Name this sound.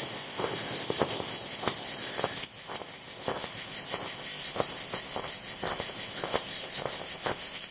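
cicadas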